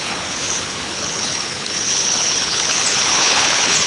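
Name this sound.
waxwing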